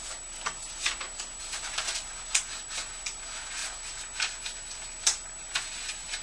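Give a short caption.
Paper letters and cards rustling and crinkling as they are picked up and sorted by hand: an uneven run of crackles and taps. A faint high steady whine sits underneath.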